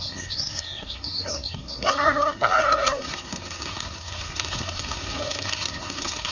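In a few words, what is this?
bird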